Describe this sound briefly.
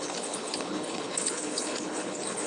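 Small clicks, scrapes and rattles of a hunting climbing stick and its strap and buckle being handled and fastened to a saddle hunter's waist.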